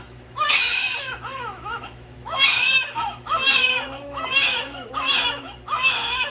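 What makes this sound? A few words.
baby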